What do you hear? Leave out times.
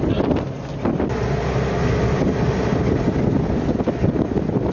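A game-drive vehicle's engine runs steadily, with wind on the microphone.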